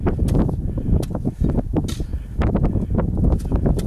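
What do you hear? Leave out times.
Gusty wind rumbling on the microphone, with irregular crunching of crampon-shod boots in hard snow.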